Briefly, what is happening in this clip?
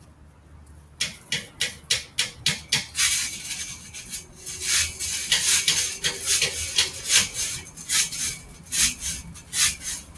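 Trampoline in use: a dense, irregular run of creaks, clicks and rattles from the springs and mat.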